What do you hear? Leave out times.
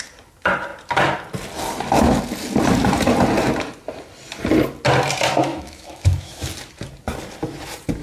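Unboxing sounds: a cardboard box being opened and handled, plastic packaging rustling and crinkling, and knocks as the wrapped blender and a plastic insert are set down on a table.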